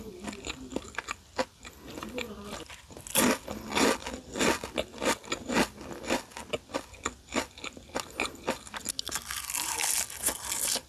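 Person chewing, then crunching crisp fried seaweed chips (gim bugak): a dense run of sharp crunches starts about three and a half seconds in and dies away a couple of seconds before the end, with softer chewing before and after.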